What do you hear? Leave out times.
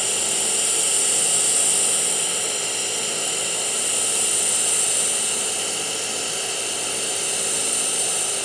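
Steady hiss and buzz of a DC TIG welding arc on stainless steel at about 75 amps, from an Everlast PowerPro 164i inverter welder.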